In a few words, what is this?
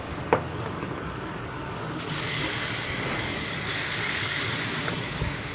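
steak sizzling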